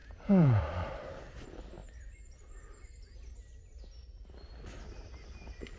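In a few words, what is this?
human voice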